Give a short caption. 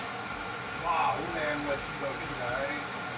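Steady sizzling and light crackle of chopped garlic and onion frying in oil in a nonstick wok.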